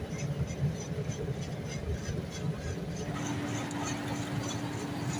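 Kubota rice combine harvester running while cutting, heard from the cab: a steady engine and machinery drone with a fast ticking at about three or four a second. About two-thirds of the way through, the sound shifts and a steady hum comes in.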